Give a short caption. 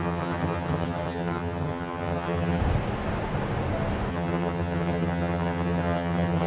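Steady outdoor city ambience: a continuous low rumble of distant traffic, with faint voices of people.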